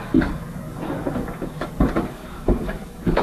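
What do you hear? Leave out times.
Footsteps on old wooden stairs.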